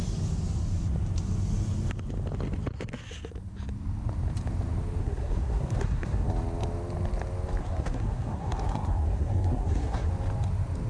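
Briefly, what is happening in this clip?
Volvo V60 T6 with a 2.0-litre four-cylinder driving slowly, heard from inside the cabin: a steady low rumble of engine and road.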